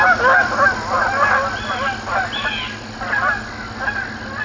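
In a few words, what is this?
Canada goose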